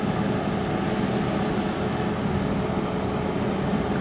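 Steady machine hum in the room, an even whir with a faint steady tone and no changes.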